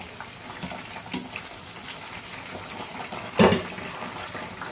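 Battered mushroom pieces deep-frying in hot oil, a steady sizzle with small pops, while the first-turned side crisps and the second side fries. One short, louder clatter about three and a half seconds in.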